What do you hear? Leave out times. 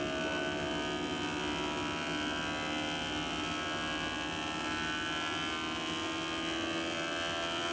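QEG generator's electric drive motor and spinning rotor running with a steady whine of many tones, climbing slowly in pitch as the machine speeds up.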